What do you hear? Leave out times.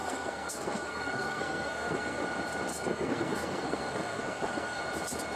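Diesel locomotive running, heard from inside the cab: a steady mix of engine and running noise with a constant high whine and scattered sharp clicks, typical of wheels passing over rail joints.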